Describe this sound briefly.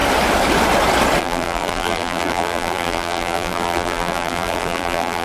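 River water falling and flowing, a steady even rush.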